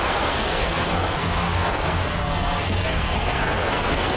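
Wind buffeting the microphone with a steady low rumble, over small waves breaking on a sandy shore.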